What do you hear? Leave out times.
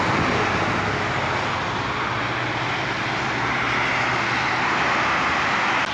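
Steady rushing road-traffic noise, with no voices.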